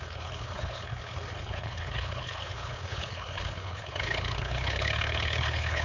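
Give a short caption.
Old tractor's diesel engine running steadily under load while pulling a disc harrow through the soil.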